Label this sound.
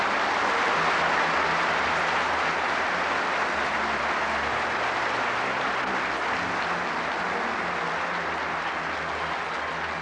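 audience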